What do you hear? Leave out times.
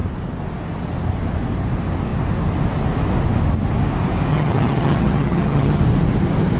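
Steady road traffic from a busy multi-lane city street, cars and motorbikes passing.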